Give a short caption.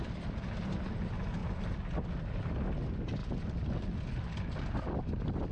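Turbocharged 125cc four-stroke pit bike riding over rough dirt, its engine running steadily under way. Wind on the microphone, and frequent knocks and rattles from the bumps.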